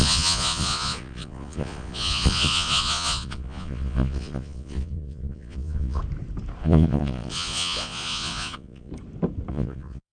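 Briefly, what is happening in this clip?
A conventional fishing reel being cranked in short spells to gain line on a hooked fish, its gears whirring in several separate bursts, over a steady rumble of wind and water on the microphone.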